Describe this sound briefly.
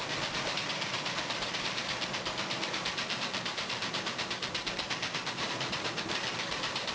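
Rotary monoblock filling-and-capping machine running on a plastic oil-bottle line: a loud, steady mechanical clatter with a fast, even rhythm.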